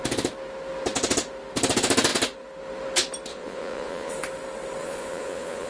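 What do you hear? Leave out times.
A workshop power tool running with a steady whine.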